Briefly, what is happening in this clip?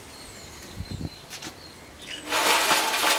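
A few sharp clicks.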